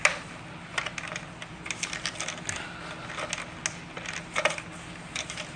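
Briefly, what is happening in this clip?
Phillips screwdriver turning out the screws that hold a vacuum motor's metal fan housing: scattered light clicks and ticks of tool on screw and housing, over a steady low hum.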